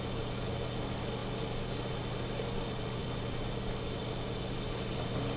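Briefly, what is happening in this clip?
A steady low mechanical hum with a faint high whine above it, unchanging: room tone.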